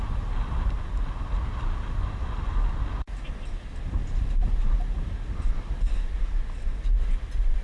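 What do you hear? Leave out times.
Low, steady wind rumble on the microphone.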